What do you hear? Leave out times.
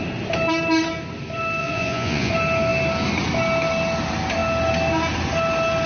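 Philippine National Railways commuter train passing close by.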